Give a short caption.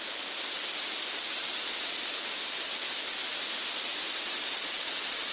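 Waterfall pouring over rocks into a pool.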